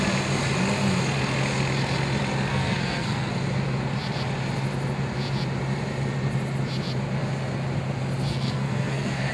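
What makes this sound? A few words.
ATV engine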